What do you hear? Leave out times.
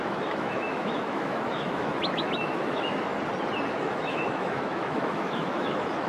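Rushing river water, a steady unbroken hiss of flowing water. Small songbirds chirp over it throughout.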